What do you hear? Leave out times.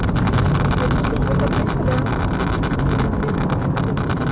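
A car's engine and tyres on a snowy road, heard from inside the cabin.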